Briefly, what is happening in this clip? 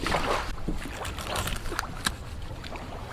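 A large knife scraping and cutting a freshly caught palometa on sand: a string of short, irregular rasping strokes. A heavy rumble of wind on the microphone runs underneath and is louder than the strokes at times.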